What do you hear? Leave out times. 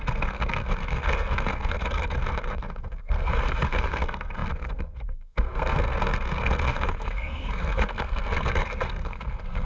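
Radio-controlled car driving, heard from a GoPro mounted on it: a steady motor whine over a heavy rumble and constant rattling from the ground.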